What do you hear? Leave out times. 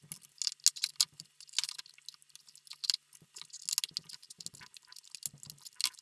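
Plastic front bezel of an iBook G3 clamshell display being pried off by hand with plastic tools: irregular clicking and crackling of the plastic flexing and its clips giving way.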